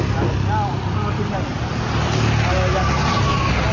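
Steady low rumble of motor vehicles running on the street, with faint voices in the background.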